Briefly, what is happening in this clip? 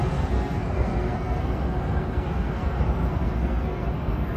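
Union Pacific diesel freight locomotives and train rolling past, a steady deep engine rumble with wheel and rail noise that eases slightly.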